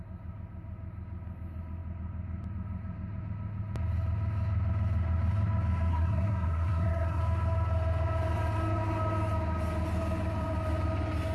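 Diesel freight locomotive horn held in one long, continuous chord as the Norfolk Southern train approaches and passes, its pitch dipping slightly as the lead unit goes by. Under it is a low rumble of diesel engines and wheels that grows louder about three and a half seconds in.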